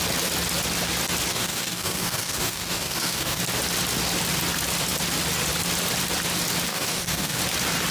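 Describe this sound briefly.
Rain falling steadily, with the steady hum of a Westinghouse WPRO8500 portable generator running underneath.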